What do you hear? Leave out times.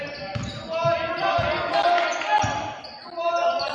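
Basketball bouncing on a hardwood gym floor during live play, with players and spectators shouting and chattering in a large gym hall.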